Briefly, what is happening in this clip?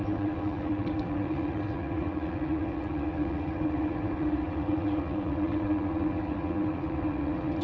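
A steady machine hum: one strong constant tone with several fainter fixed tones above it over a low rumble, and a few faint clicks.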